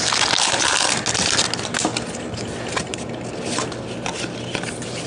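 Shiny foil wrapper of a 2012-13 NBA Hoops basketball card pack crinkling as it is peeled off the stack of cards, loud for about the first second and a half. After that come faint, scattered ticks and rustles as the cards are slid through by hand.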